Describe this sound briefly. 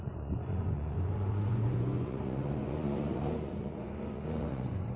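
A city bus driving past.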